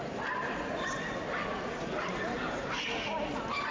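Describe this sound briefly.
Dogs yipping and barking at intervals over the steady chatter of a crowd in a large hall.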